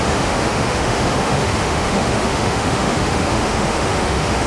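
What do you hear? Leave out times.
Steady rushing of the Chenab River's whitewater, heard from a little way off.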